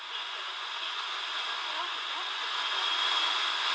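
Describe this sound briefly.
Tecsun DR-910 portable radio's speaker hissing with shortwave static while tuned near 6.16 MHz.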